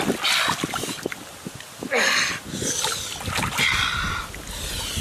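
Hands splashing and sloshing in shallow muddy water while feeling for frogs, with a sharper splash about two seconds in.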